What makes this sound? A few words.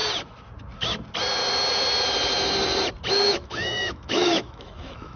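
drill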